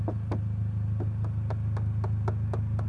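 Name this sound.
knocking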